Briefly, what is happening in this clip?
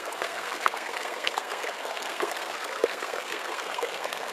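Water in a small reef aquarium trickling and bubbling steadily, with many small splashes and pops.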